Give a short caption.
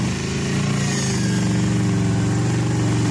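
Off-road race buggy's engine revving hard in repeated surges under load as it climbs a steep slope.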